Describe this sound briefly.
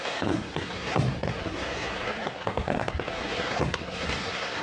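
Aerial fireworks going off: sharp bangs with bursts of rapid crackling, again and again, over a steady background hiss.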